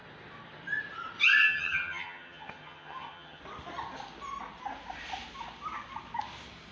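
Newborn German Shepherd puppies squeaking and whimpering in the whelping box: one loud cry about a second in, then a run of short squeaks.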